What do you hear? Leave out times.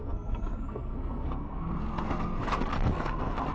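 Road vehicle heard from inside the cabin: a loud, constant rumble of engine and road noise.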